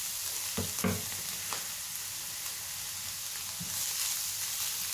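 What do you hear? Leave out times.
Grated beetroot and cherry tomatoes sizzling steadily in a hot frying pan as they are sautéed for beetroot tibs.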